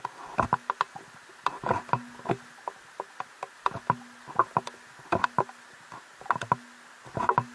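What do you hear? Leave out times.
Footsteps on the rocks and gravel of a streambed.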